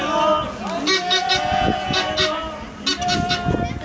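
Spectators shouting at a children's football match: several voices overlap in long, high-pitched calls, with a few short sharp sounds among them.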